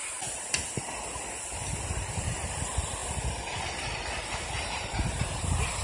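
Steady rushing hiss of river water spilling over and below a low dam, with an uneven low rumble building from about one and a half seconds in. A single sharp click just under half a second in.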